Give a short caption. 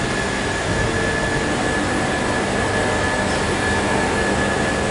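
Steady drone of knife-factory machinery and ventilation, with a thin steady whine running over it.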